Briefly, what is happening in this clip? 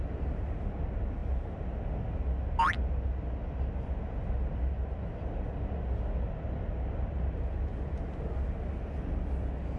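Steady low rumble and hiss of a KTX high-speed train, heard from inside the passenger car.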